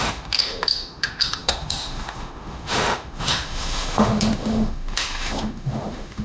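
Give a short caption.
Irregular metallic clinks and clicks of hand tools, a socket wrench and socket handled at a brake caliper's 21 mm bolt.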